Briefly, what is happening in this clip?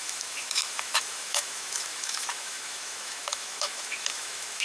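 A spoon scraping and clicking against snail shells and a clay mortar as minced filling is scooped and packed into the shells.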